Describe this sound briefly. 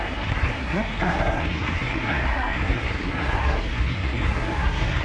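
Wind rushing over an action camera's microphone, with the rattle and tyre noise of a mountain bike being ridden over rough ground: a steady rush with frequent short knocks.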